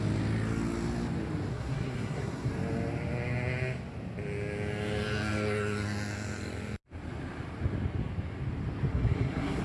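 A coach bus passing with its engine running while sounding a multi-tone basuri horn in several held notes. The sound cuts out abruptly about three-quarters of the way through, and passing traffic follows.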